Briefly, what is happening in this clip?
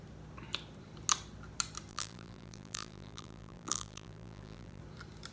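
Snow crab leg shells cracked and snapped apart by hand, with close-up chewing and mouth sounds: scattered sharp cracks and clicks.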